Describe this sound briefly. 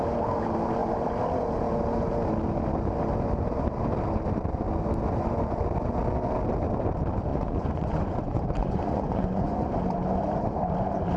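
Dirt-track race car's engine at full race pace, heard from inside the cockpit, its pitch rising and falling again and again as the car laps the track.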